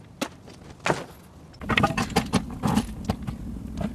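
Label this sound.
pouring water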